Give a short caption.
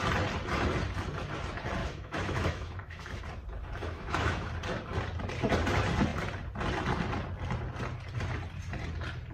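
Plastic packaging rustling and crinkling as it is handled, in uneven bursts that swell and fade, over a low steady hum.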